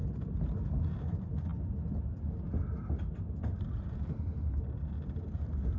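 Yellow Train narrow-gauge railcar running, heard from inside the passenger car: a steady low rumble with a few sharp clicks from the wheels as it rolls over the switches into the station.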